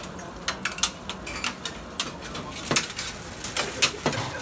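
Irregular sharp metallic clicks, clacks and scrapes as a doner knife and steel tongs strike the steel counter and trays, several a second, over a low steady background hum.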